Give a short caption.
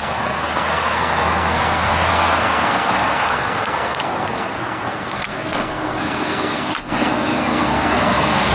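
Highway traffic: a steady rush of passing vehicles.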